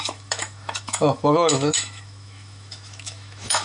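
A spoon tapping and scraping against a non-stick wok while ground spices are dry-roasted without oil: a few sharp clicks early on and a cluster near the end. A brief voice sounds about a second in.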